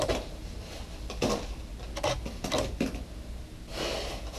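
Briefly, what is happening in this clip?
Irregular light clatters, taps and rustles of foil pie tins and pies being handled, with a few sharper knocks later on.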